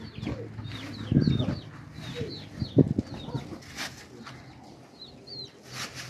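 Birds chirping over and over, short falling chirps, with a few soft knocks and a plastic bag rustling around three and a half and five and a half seconds in.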